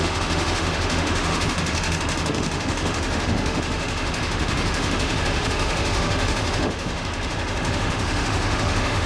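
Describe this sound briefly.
The ferry Queen of Surrey's sundeck bench seats making a strange noise: a fast, continuous buzzing rattle over the ship's steady low engine hum.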